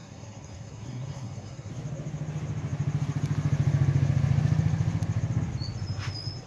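A vehicle engine passing by, a low pulsing rumble that grows louder to a peak about halfway through and then fades. A short high chirp comes near the end.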